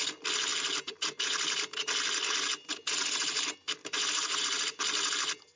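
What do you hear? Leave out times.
Hand-cranked grain mill grinding whole brown rice into flour.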